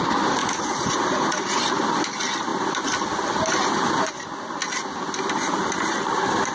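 A knife clicking and scraping against a metal tray and steel bowl as set jelly is chopped into pieces: sharp clicks at uneven intervals over a steady background noise.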